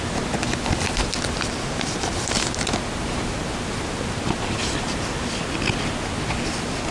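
Trading cards being flipped through in gloved hands: quick soft flicks and clicks of cardstock over the first three seconds, then only a few faint ticks.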